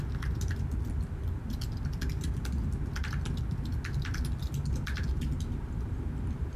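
Typing on a computer keyboard: a run of quick, irregular key clicks that stops about five seconds in, over a steady low hum.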